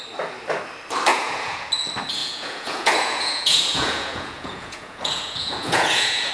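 Squash rally on a hardwood court: a few sharp hits of racket on ball and ball off the walls, ringing briefly in the court, with athletic shoes squeaking on the wooden floor between them.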